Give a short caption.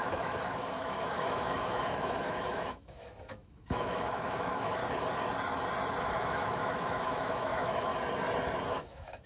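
Torch flame burning with a steady rushing hiss as it melts ice off an exhaust fan's blades.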